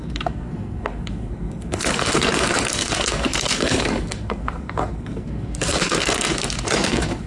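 Plastic bag of shredded cheese crinkling as it is shaken and tipped, in two bouts of dense crackling: about one and a half seconds in and again about five and a half seconds in.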